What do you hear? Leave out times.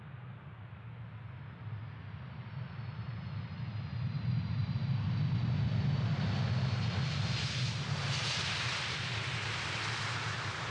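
Large jet airliner's engines drawing closer: a low rumble with a thin steady whine, growing slowly louder.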